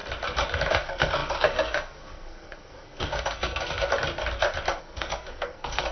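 Typing on a computer keyboard: three runs of quick keystrokes separated by short pauses.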